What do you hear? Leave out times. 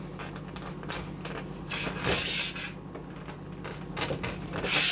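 Box-cutter blade scraping and slicing the rubber jacket of an RG6 coaxial cable, in irregular scratchy strokes mixed with the rustle of the cable being handled, over a steady low hum.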